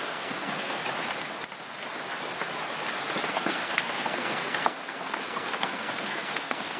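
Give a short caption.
Hailstorm: hail and rain falling steadily in a dense, even patter on the ground, plants and surfaces all around.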